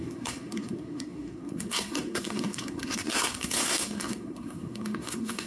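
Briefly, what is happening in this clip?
Foil wrapper of a baseball trading-card pack being torn and peeled open by hand: a few short crinkling bursts.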